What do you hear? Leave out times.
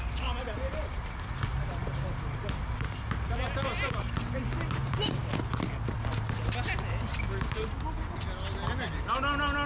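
A basketball bouncing and dribbling on an outdoor hard court, in scattered sharp knocks, with players' distant voices and calls.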